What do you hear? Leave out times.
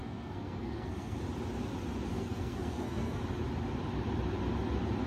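Steady low rumble and hum of a stopped Amtrak Capitol Corridor bi-level passenger train idling at the platform, slowly growing louder.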